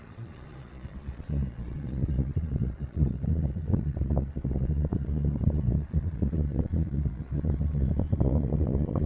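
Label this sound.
fan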